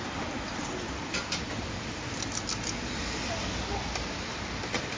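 Busy street-stall ambience: a steady low rumble with faint background voices, and a few light clicks of a metal scoop against a plastic tray of cream filling.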